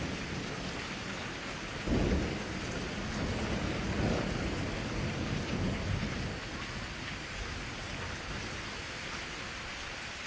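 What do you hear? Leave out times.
Steady rain with low rolls of thunder.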